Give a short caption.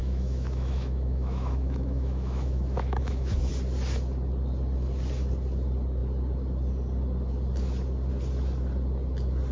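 Steady low droning hum.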